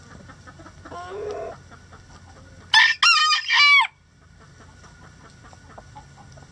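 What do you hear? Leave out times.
Backyard chickens calling: roosters crowing several times.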